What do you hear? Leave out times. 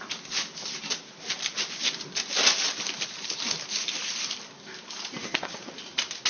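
Bullmastiff puppies scrabbling and shuffling in a plastic dog bed.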